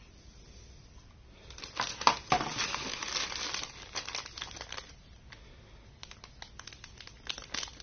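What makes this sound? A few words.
plastic bag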